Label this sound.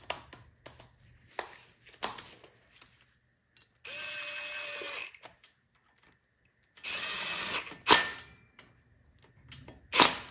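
power drill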